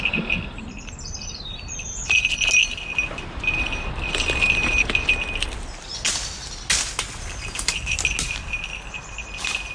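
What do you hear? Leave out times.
Falconry bell on a Harris hawk's anklet jingling in short spells of a thin, high ringing.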